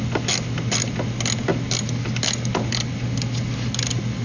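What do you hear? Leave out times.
Metal hand tools clicking and clinking against car parts.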